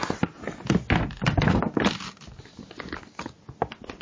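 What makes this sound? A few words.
paper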